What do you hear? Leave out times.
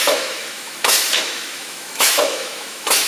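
Pneumatic cylinders on a CNC wood router switched by the panel's push buttons.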